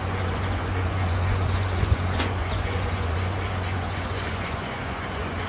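Outdoor ambience by a pond: a steady low hum under an even hiss, with a few faint high chirps and one brief faint sound about two and a half seconds in.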